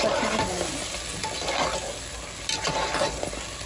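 Chicken curry sizzling in its oil on high heat as a spoon stirs and scrapes through it in the pot, at the bhuna stage with no water added. There is one sharp clack of the spoon against the pot a little under three seconds in.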